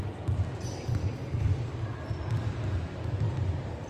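Basketball game sounds on a wooden sports-hall court: a steady low rumble, a few brief high squeaks of shoes on the floor, and a basketball bouncing.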